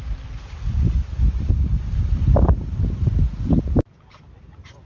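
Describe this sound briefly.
Wind buffeting the microphone over water pouring from an irrigation hose into a ditch.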